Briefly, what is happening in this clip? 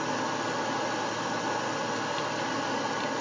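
Steady whir and hiss of a hobby spray booth's exhaust fan pulling air through a furnace filter, with airbrush air hiss.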